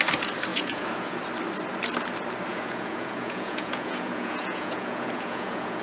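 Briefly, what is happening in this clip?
An envelope and scissors handled on a craft table: a few soft clicks and paper rustles over a steady faint hiss.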